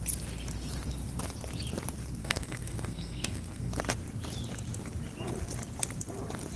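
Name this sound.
footsteps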